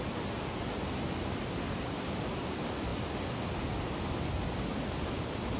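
Waterfall plunging into a round, rock-carved pool: a loud, steady rush of water.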